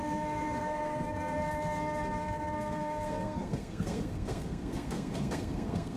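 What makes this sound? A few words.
train horn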